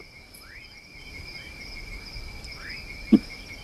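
Night insects trilling in a steady high chorus, with faint short chirps over it and one brief sharp click a little past three seconds in.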